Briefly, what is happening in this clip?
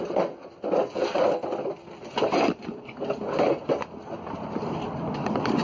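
Drift trike rolling over tarmac and a concrete garage floor, its frame and wheels giving off many short knocks and rattles as it is moved into place.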